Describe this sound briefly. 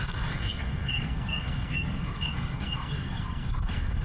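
Small birds calling in the open: a string of short, high, evenly spaced chirps.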